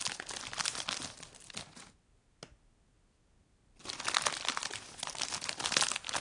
Plastic bag crinkle and crumple
A hand being put into a thick plastic bag.
bag, crinkle, crumple, crumpling, plastic, plastic-bag